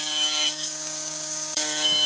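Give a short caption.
Table saw ripping softwood boards along the fence. The blade's steady motor hum runs throughout, and the hiss of the cut comes in about six passes with short pauses between them where only the hum is heard.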